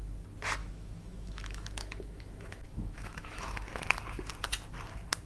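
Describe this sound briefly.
Crackly tearing of a soft sub roll and its fillings being pulled apart by hand, with scattered small clicks.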